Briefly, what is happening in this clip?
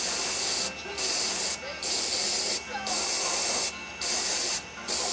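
Airbrush spraying paint onto a carved wooden snake in short bursts of hiss, about fifteen of them with brief pauses between.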